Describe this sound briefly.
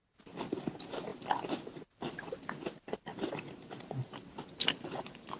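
A person chewing food, with quiet, irregular crunching and small mouth clicks.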